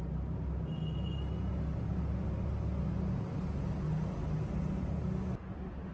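Wind buffeting the microphone and road noise from a moving scooter, heavy and rumbling, with a short high beep about a second in. The rumble drops away suddenly about five seconds in.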